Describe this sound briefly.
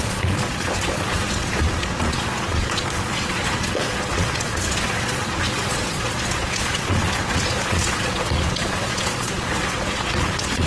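Cornflour-coated chicken pieces frying in hot oil in a nonstick pan: a steady sizzle scattered with sharp pops and crackles, as the pieces are stirred and turned with a slotted spatula.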